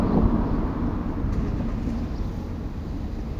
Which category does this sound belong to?
Soundscapes > Urban